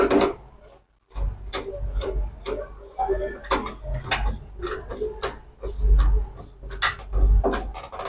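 Irregular light clicks and taps of cable and hands working at the terminals of a double-pole switch inside a steel meter box, with a few low thumps from handling.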